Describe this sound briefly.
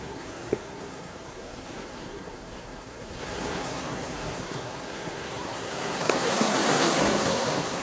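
Sea swell washing against shoreline rocks, surging up and falling back several times.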